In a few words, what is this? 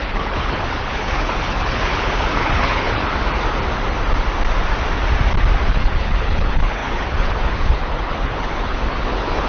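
surf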